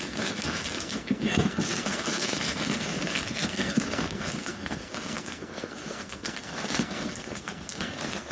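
Irregular rustling, crinkling and small clicks of packing stuffing being pushed back into a soft faux-leather Loungefly mini backpack by hand, fainter toward the end.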